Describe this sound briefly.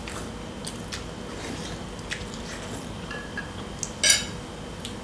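Sounds of eating: scattered light clicks and taps of a spoon and fingers against dishes.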